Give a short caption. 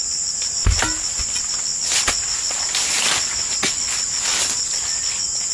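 Steady high-pitched insect drone, with scattered sharp knocks and cracks from a long-poled oil palm harvesting sickle being worked against the palm's fronds and fruit bunch.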